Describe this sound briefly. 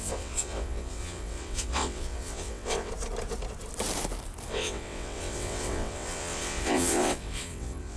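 Scattered clicks, clinks and knocks of hand tools working a car battery loose: a ratchet and screwdriver against the metal hold-down and the plastic battery case.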